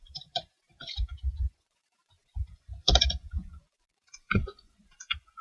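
Computer keyboard and mouse clicks in several short, irregular clusters, a few keystrokes at a time, the busiest run about two and a half to three and a half seconds in.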